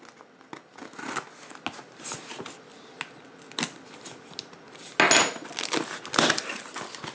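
A cardboard shipping box wrapped in packing tape being cut and pulled open by hand: scattered scrapes and knocks, with louder tearing and crinkling of tape and cardboard about five and a half and six and a half seconds in.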